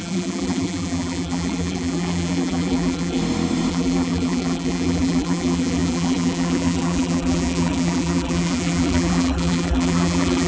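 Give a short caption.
GWR Class 166 diesel multiple unit running into the platform with a low rumble.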